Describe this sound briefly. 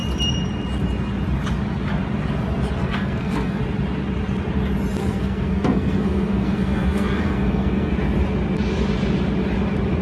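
Desktop jewelry laser welding machine running with a steady low hum.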